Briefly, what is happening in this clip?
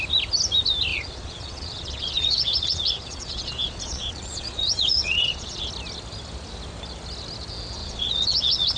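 Stonechat singing.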